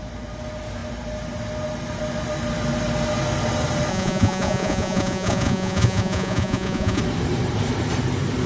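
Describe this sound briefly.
Intermodal freight train hauled by a Railpool E186 (Bombardier TRAXX) electric locomotive.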